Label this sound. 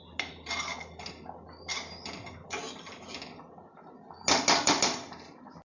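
spoon and pot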